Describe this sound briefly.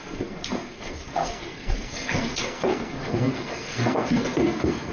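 A deflated inflatable stand-up paddle board's PVC skin and its nylon carry bag being folded, rubbed and stuffed together, with irregular rustling and scraping and a few sharp knocks.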